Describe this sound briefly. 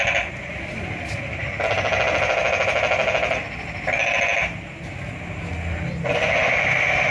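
Homemade battery-powered salt-water welder: the rod buzzing and sizzling each time it touches the salt water in a plastic cap.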